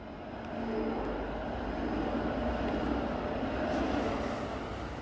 Soundscapes > Urban
Tram passing Recording 4
Rail, Tram